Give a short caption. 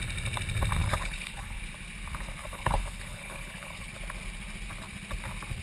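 Knocks and rubbing on a helmet-mounted camera as it is handled.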